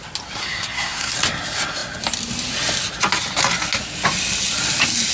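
Protective plastic release film being peeled back off the sticky surface of a diamond-painting canvas: light crinkling and rustling with scattered small clicks.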